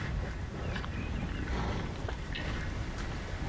I am standing quite still against the fence while a number of Herefords come close enough to sniff my coat and chew the shotgun mic cover. Eventually they get bored and begin to wander away. Recorded with a Mix Pre 3, 2 Sennheiser MKH 8020s and a Rode NTG3.
England, United Kingdom, April 2019